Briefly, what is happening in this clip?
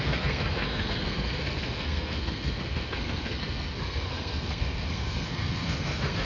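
Freight cars rolling past close by, a covered hopper and boxcars, with a steady rumble of steel wheels on rail and the clickety-clack of wheels crossing rail joints.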